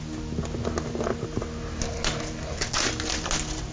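Plastic shrink-wrap being torn and crinkled off a sealed trading card box. It is faint at first, then gives a run of sharp crackles from about halfway.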